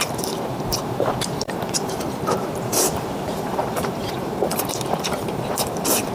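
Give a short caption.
A person eating spaghetti with black pepper beef: faint, close-up slurping of noodles and chewing, with irregular short wet smacks and clicks.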